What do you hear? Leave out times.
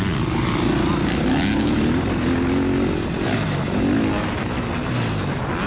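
KTM motocross bike's engine running hard during a race, its pitch rising and falling over and over as the rider rolls on and off the throttle and shifts.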